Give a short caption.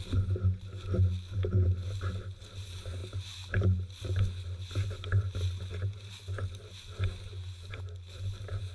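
Dry grass and brush rustling and swishing against a dog-mounted camera as a Weimaraner pushes through cover, with uneven low thumps from its stride and a few sharp snaps of stems.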